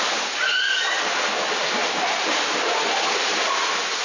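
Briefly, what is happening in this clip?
Steady splashing of a swimmer's flutter kick as he kicks along with a hand float in a swimming pool.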